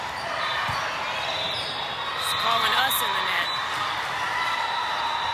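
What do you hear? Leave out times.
Echoing din of a large hall full of volleyball courts: balls being bounced and struck, with a steady murmur of voices, and a few louder, sharper ball hits standing out.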